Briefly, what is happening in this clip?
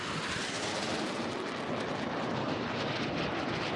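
BAE Hawk T1 jet passing overhead.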